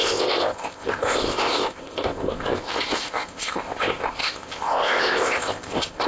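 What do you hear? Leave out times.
Close-miked crunching bites into crispy fried chicken, with chewing and many sharp crackles of the batter.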